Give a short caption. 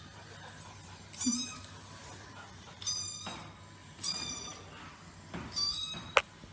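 Chow chow puppy whining.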